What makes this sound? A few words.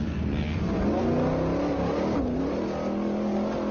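truck engine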